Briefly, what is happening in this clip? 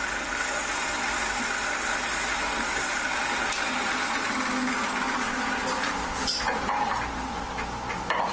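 A wood lathe running with sandpaper hissing against the spinning wood of a bowl blank.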